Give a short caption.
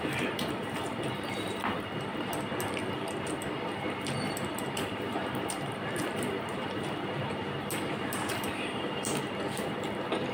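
Wet squishing of fingers mixing rice with fish curry on a steel plate, along with chewing, with a few sharp clicks scattered through.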